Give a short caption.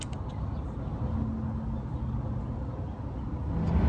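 Steady low background rumble with a few faint small clicks as plastic and rubber parts of a water pressure regulator cartridge are handled and pressed together.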